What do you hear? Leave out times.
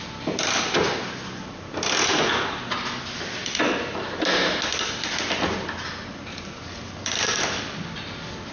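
Socket ratchet clicking in several short bursts with pauses between, as the suspension fasteners are loosened.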